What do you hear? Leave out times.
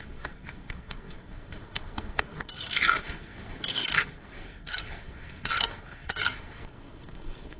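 A chum ladle scraping and scooping wet chum.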